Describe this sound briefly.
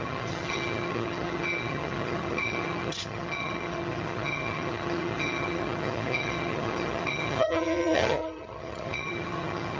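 Amtrak bi-level passenger train pulling in with its cab car leading.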